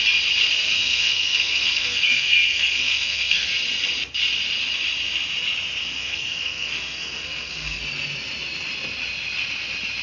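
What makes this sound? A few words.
model train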